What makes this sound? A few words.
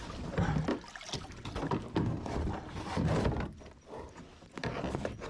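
kayak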